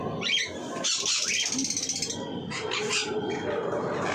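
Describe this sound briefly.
Sun conures giving loud, harsh screeching calls in repeated bursts, with short chirps in between.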